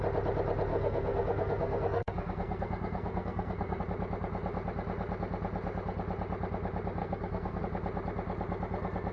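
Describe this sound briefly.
A fishing boat's engine running steadily with a fast, even beat.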